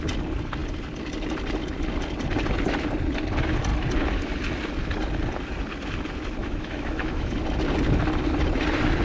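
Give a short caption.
Mountain bike descending a dirt trail, heard from a chest-mounted camera: wind rushing over the microphone, tyres rolling over the ground, and frequent rattles and knocks over bumps. A steady buzz runs underneath, and the whole sound swells and eases as the speed changes.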